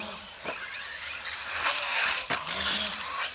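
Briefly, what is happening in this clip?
Electric off-road RC buggies running on a dirt track, with high-pitched motor whines rising and falling and tyre noise. A few sharp knocks are heard.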